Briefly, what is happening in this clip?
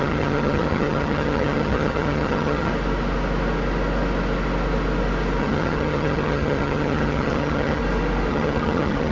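Steady mechanical hum with a deep drone under it, like a fan or motor running.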